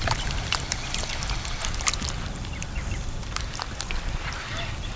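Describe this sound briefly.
Wind buffeting the microphone.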